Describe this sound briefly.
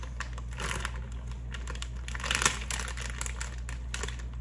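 Plastic Ziploc bag crinkling and rustling as it is handled and pressed down, with scattered sharp clicks and taps, over a steady low hum.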